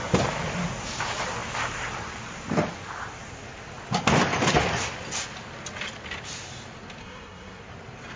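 A car sliding on a snowy road and hitting the kerb, with a cluster of loud bangs a little after four seconds in over a steady noisy background and a few lighter knocks.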